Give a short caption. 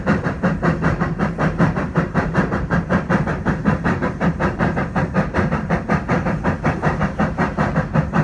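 1901 NA class 2-6-2 narrow-gauge steam tank locomotive working steadily under way.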